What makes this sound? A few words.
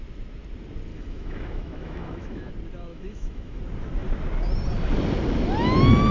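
wind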